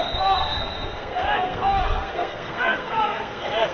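Scattered shouts and calls from several voices around a water polo game, overlapping at different pitches, with a few low thumps in the first two seconds.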